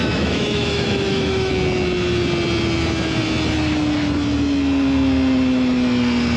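Yamaha R6 motorcycle's inline-four engine with a Yoshimura exhaust, its revs falling slowly and steadily, then picking up slightly near the end. A louder low rumble comes in just before the end.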